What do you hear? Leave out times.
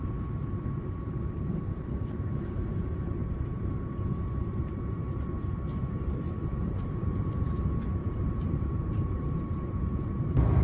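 Inside the cabin of a KiHa 261 series diesel express train on the move: a steady rumble of wheels on rail and the running diesel, with a faint steady whine.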